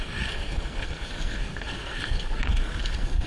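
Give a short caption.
Kayak paddle strokes on calm, smooth water: the blade dipping in and splashing, with water dripping and trickling off it between strokes.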